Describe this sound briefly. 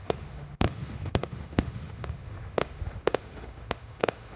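Fireworks finale.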